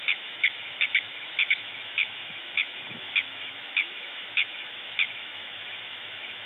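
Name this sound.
night chorus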